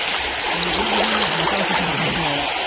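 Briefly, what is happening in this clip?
Steady rush of shallow river water churning around legs wading through the current, with faint voices in the background.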